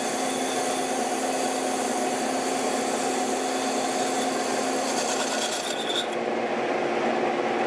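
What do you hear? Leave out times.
1930s turret lathe running on a VFD with a steady whine.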